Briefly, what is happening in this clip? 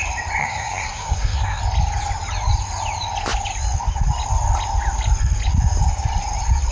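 Many small birds chirping and twittering in quick, short notes over a steady hum.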